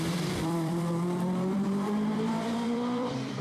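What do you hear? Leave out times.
Rally car engines at full throttle, among them a Mitsubishi Lancer Evolution and a Mk2 Ford Escort, their pitch climbing and dropping sharply at each gear change.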